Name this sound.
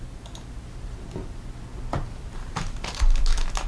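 card pack wrapper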